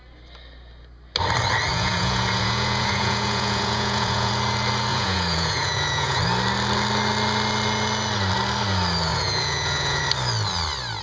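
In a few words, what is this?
blender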